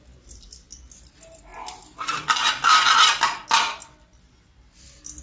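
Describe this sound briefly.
Metal spoon scraping and clinking around the inside of an aluminium saucepan. There are two bouts of rapid scraping.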